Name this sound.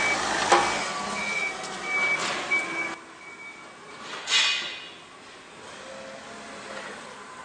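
pallet jack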